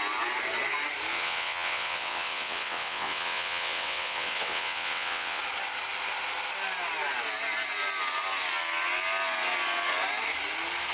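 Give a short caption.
Handheld electric angle grinder cutting into a Kärcher pressure washer's casing. The motor's whine sags and recovers again and again as the wheel bites and is eased off, over the hiss of the cut.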